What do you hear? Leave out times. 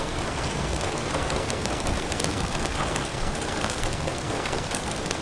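Steady rain falling on an umbrella held overhead, with many close, separate drops ticking on the canopy over a dense hiss of rain on the forest around.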